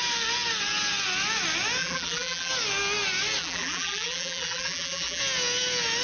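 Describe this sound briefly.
Air-powered angle grinder with a 4.5-inch, 24-grit disc grinding rusted sheet steel on a truck's rocker panel. It makes a steady high whine whose pitch wavers up and down as the disc is pressed into the metal and eased off. The rust is being ground out to bare metal ready for welding.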